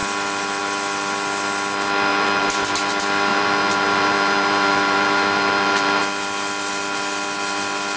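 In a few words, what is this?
plasma cutter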